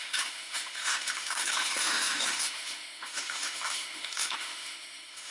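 Newspaper wrapping crinkling and rustling as plant cuttings are unwrapped by hand, in short irregular bursts, loudest about one and a half seconds in.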